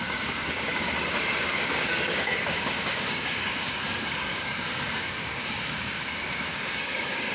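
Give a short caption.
Freight train wagons rolling past close by: steady wheel and rail noise with clickety-clack over rail joints, swelling louder now and then as wagons pass.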